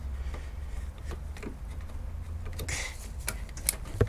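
Small clicks and taps of a screwdriver prying at a plastic reservoir's fitting under a car bonnet, coming more often in the last second and a half. A steady low hum runs underneath.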